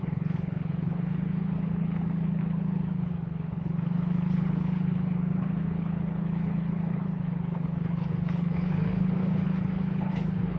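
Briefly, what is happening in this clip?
Vehicle engine running under steady load on a muddy offroad track.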